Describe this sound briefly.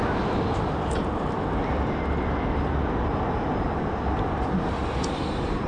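Steady wind rumble buffeting a GoPro microphone high up on a steel tower-crane mast.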